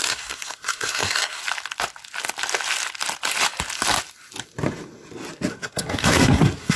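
Scissors cutting through a padded mailer, with the paper and padding crinkling and crackling as it is cut and handled. There is a louder burst of crinkling shortly before the end, then it stops.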